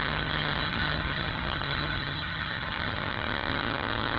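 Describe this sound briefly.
KTM 520 EXC supermoto's single-cylinder four-stroke engine running at a steady pace on the move, heard onboard with wind rushing over the microphone.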